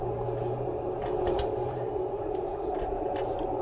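A steady, even hum of several tones that starts abruptly and holds flat, with a few faint clicks over it.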